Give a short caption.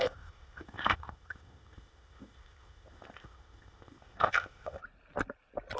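Water gurgling and sloshing around an action camera held at and below the surface, with scattered sharp clicks and pops of bubbles and water against the housing.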